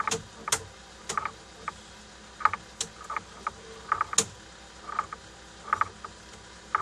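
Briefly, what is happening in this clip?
Sewer inspection camera's push cable being fed into the line.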